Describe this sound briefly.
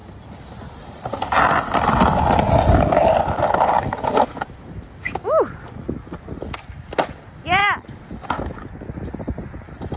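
Skateboard riding on concrete: wheels rolling with sharp clacks of the board.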